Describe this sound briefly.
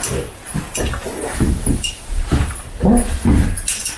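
A goldendoodle making several short, soft vocal sounds.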